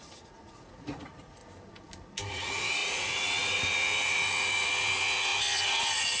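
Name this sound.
power tool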